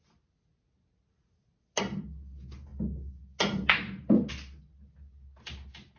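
Pool balls in play, starting about two seconds in: sharp clicks of a cue tip striking two cue balls one after the other, a loud clack as the balls meet, and thuds as they drop into the corner pockets. Under the clicks runs a low rumble of balls rolling on the table.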